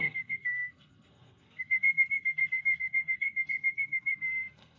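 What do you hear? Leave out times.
A bird's trill.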